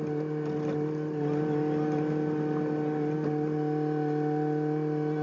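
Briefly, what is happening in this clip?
Kubota excavator running at a steady engine speed, a constant hum with no revving and no breaker hammering.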